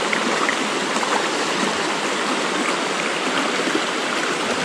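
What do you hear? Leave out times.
A small rocky river running steadily over a shallow riffle: a continuous rushing of water.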